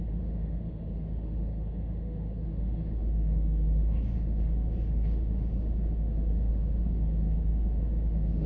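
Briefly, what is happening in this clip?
Ryko Radius HT touchless automatic car wash running during its foam cycle, heard from inside the car's cabin: a steady low rumble that grows slowly louder.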